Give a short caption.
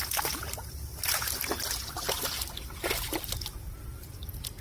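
Hooked redfish (red drum) thrashing at the surface beside a canoe: irregular splashes and sloshing water as it is fought in.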